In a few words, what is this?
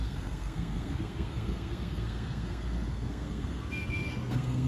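engine rumble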